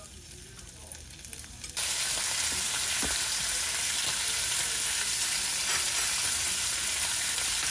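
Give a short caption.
Slices of duck meat sizzling as they fry in a nonstick pan, stirred with wooden chopsticks.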